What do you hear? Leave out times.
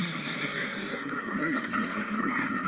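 Scuba diver breathing through a regulator underwater.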